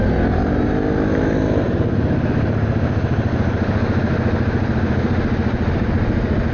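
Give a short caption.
Yamaha Grizzly 700 ATV's single-cylinder engine running under way.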